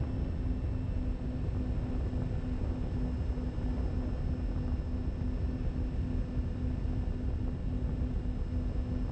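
Motors and propellers of a MyTwinDream twin-motor FPV model plane running steadily in cruise: a constant drone with a thin high whine above it. Heavy wind rumble buffets the onboard camera's microphone.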